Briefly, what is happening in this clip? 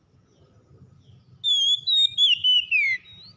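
Oriental magpie-robin singing.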